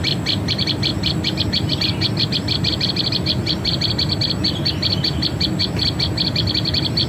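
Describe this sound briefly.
Recorded prenjak (prinia) calls played through a small speaker as a trapping lure.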